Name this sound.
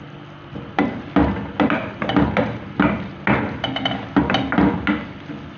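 frying pan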